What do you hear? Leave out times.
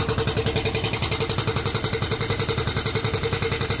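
Hydraulic rock breaker on a Hitachi excavator hammering rock.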